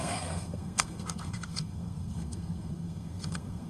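Scattered light metallic clicks and taps, about eight over three seconds, from an open-end wrench working on a diesel injector line nut, over a faint steady low hum.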